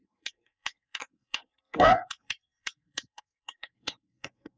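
A run of sharp hand claps, about three a second and quickening toward the end, with one louder short yelp about two seconds in.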